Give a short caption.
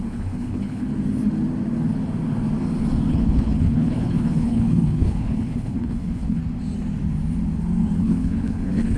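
Low, steady outdoor rumble of street ambience with a faint engine-like hum and no distinct events.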